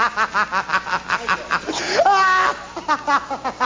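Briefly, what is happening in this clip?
Clowns laughing in a fast, high-pitched run of ha-ha syllables.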